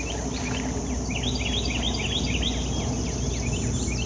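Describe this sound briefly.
Dawn chorus of insects by the river: a steady high buzz.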